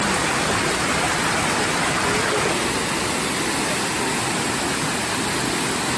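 Steady rushing of a waterfall and stream, an even hiss of falling water.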